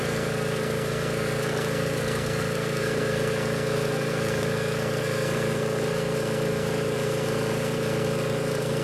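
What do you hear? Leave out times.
The diesel engine of an Ingersoll-Rand MC-2A rotary air compressor running steadily and loudly, driving the compressor.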